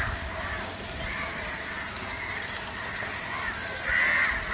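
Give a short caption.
A bird calling in the background.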